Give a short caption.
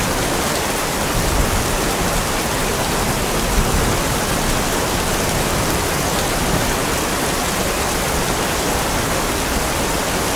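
Steady rain with rolling thunder.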